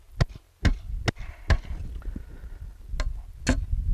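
A hammer tapping at a steady quick pace, about two blows a second. It pauses for about a second and a half near the middle, then starts again.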